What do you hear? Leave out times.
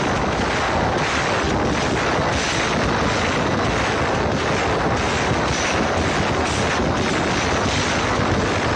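Live band playing through a big outdoor concert sound system, picked up on a phone microphone as a loud, dense wash of distorted noise.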